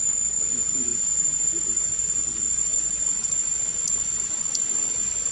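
Steady high-pitched drone of insects, one unbroken tone that holds level throughout, with two light ticks about four and five seconds in.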